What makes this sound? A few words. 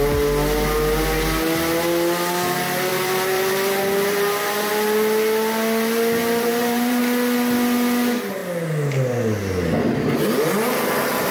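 car engine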